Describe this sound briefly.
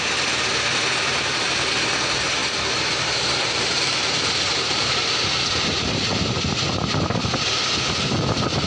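Dump truck diesel engine running steadily.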